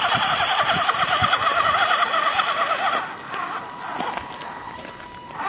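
Axial SCX10 RC crawler's electric motor and gearbox whining, wavering quickly in pitch, then dropping to a quieter steady whine about three and a half seconds in, with a few clicks of tyres on rock.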